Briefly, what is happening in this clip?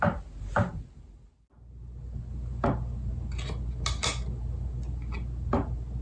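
Grand piano action being regulated by hand: scattered wooden clicks and knocks of keys, hammers and backchecks being pressed and worked, some with a small hand tool, over a low steady hum.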